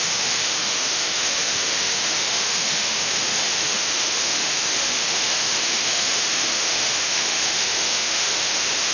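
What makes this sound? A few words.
water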